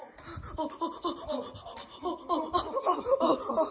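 People laughing hard in quick, choppy bursts, growing louder through the second half.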